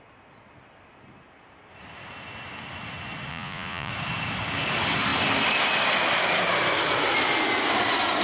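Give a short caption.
Boeing 767-300ER jet engines at takeoff thrust.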